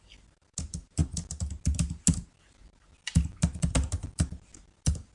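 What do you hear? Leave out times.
Typing on a computer keyboard: several quick bursts of key clicks with short pauses between them.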